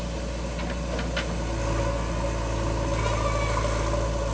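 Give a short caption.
Diesel engine of a JCB 3DX backhoe loader running steadily under working load while the backhoe digs and dumps soil, its note dipping briefly and picking up again. A few sharp clicks and knocks sound over it.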